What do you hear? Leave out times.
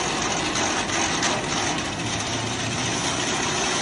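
Farmtrac 60 diesel tractor running steadily under load while it drives a Vishwakarma 741 straw reaper, whose spinning cutter, threshing drum and blower add a dense, even rushing noise over the engine's low hum.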